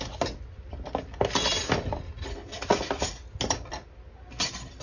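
Metal tools clinking and knocking together as they are handled and set down: a run of sharp clanks with short ringing, loudest about a third of the way in.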